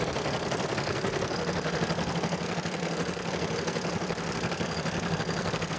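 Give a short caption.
Multi-head computerized embroidery machine running, its needles stitching at speed: a steady, fast mechanical clatter.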